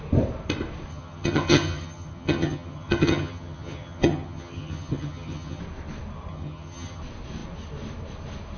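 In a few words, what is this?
cleaning hose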